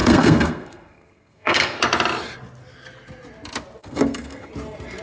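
Quick hammer taps on the car's underbody steel, about six a second, stopping under a second in. Then a single knock with a short scraping tail, followed by a few faint clicks and taps.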